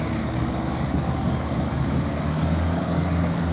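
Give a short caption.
Diesel engines of a Mahindra 585 DI tractor and a JCB 3DX backhoe loader running hard under load as the tractor drags a loaded sugarcane trailer through mud.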